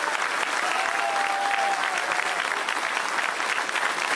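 A large crowd applauding, dense and steady clapping, with one held tone rising above it for a second or so about a second in.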